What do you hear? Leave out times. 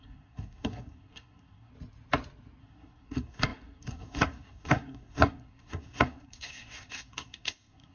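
A wide-bladed kitchen knife slicing kielbasa sausage and a block of luncheon meat on a wooden cutting board.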